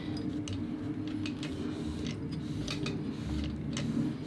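Small irregular clicks and rubbing as a cloth wipes the metal belt pulley of a Gammill longarm quilting machine, over a steady low hum.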